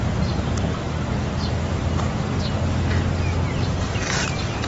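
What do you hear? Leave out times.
Water buffalo grazing, tearing and chewing grass, with scattered light clicks and knocks over a steady low rumble.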